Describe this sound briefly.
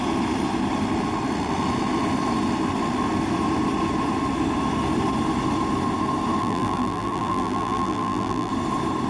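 Convair 580's Allison 501 turboprop engines running on the ground: a steady propeller drone with a turbine whine.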